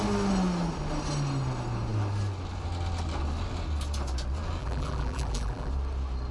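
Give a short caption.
Renault Clio F2000 rally car's two-litre four-cylinder engine heard from inside the cabin.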